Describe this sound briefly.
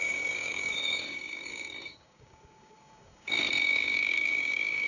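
End mill on a vertical milling machine cutting into a cast crankshaft counterweight, trimming it for balancing.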